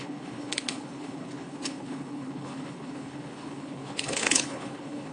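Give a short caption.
A cable-stripping knife clicking and scraping on the rubber outer jacket of a coaxial feeder cable.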